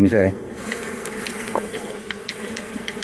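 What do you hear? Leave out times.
Dwarf honeybees (Apis florea) buzzing around their open comb: a steady, droning hum made of several tones.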